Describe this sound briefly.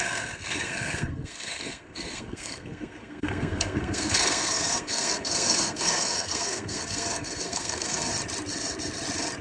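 Wood turning on a wood lathe: a tool scraping against the spinning wood in a continuous hiss, broken by many brief pauses where the tool lifts off.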